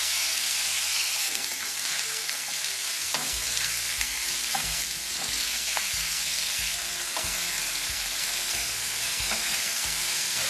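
Chicken pieces sizzling steadily in a non-stick frying pan as they are stir-fried, with a wooden spatula scraping and knocking against the pan now and then.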